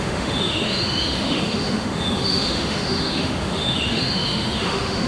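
High chirping bird calls, short phrases that step down in pitch and repeat about once a second, over a steady low hum.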